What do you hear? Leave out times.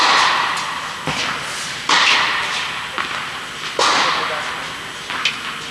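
Tennis balls being struck and bouncing.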